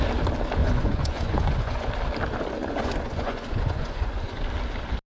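Mountain bike riding over rough, rocky ground: wind buffeting the microphone, with rattling and knocks from the bike. It cuts off suddenly near the end.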